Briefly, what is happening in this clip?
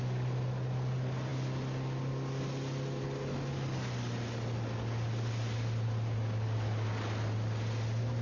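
Motorboat engine running steadily under way.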